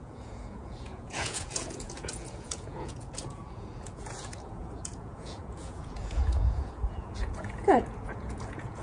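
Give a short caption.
Dog licking and chewing a treat through a plastic basket muzzle, making many small wet clicks, with a few louder low thumps as the muzzle knocks against the hand.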